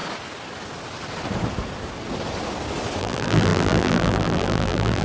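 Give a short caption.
Tropical storm building.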